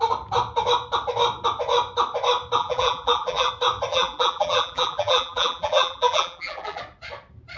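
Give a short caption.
Female chukar partridge calling.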